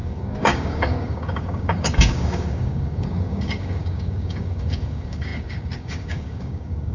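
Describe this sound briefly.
Light metallic clicks and clinks of a pedal tractor's roller drive chain being worked onto its sprocket by hand.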